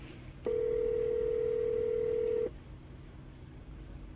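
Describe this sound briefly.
Telephone ringback tone over a phone's speaker.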